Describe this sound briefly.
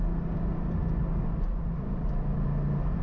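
Porsche 718 GT4's 4.0-litre flat-six heard from inside the cabin while driving on a wet road.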